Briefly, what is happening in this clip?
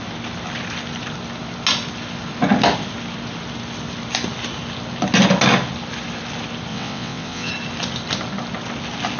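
Spicy sauce sizzling in a stainless steel pan on the stove, a steady faint hiss.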